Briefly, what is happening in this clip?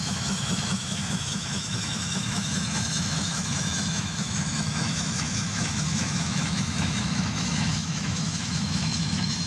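Steam locomotive working a goods train past, its exhaust and the rumble of the passing wagons steady and loud.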